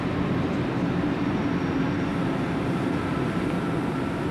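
ÖBB Taurus electric locomotive running light at low speed: a steady drone with a couple of faint held tones over it.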